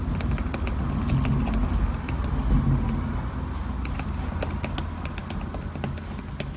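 Alcohol-ink brush work on paper: scattered light clicks and taps, with one sharper click at the very start, over a low steady hum.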